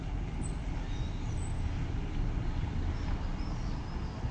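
Road traffic passing: cars driving by with a steady low rumble.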